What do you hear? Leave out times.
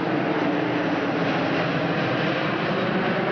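Airbus A380-842 climbing away after takeoff: the loud, steady roar of its four Rolls-Royce Trent 900 turbofans at takeoff power, heard from the ground as the jet passes overhead.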